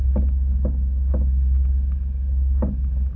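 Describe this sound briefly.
Small boat running over open sea: a loud, steady low wind rumble on the camera's microphone.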